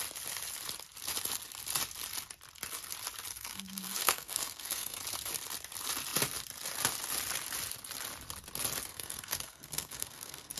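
Clear plastic packaging crinkling and rustling in the hands as a bag of diamond-painting drill packets is handled and pulled open, with irregular sharp crackles throughout.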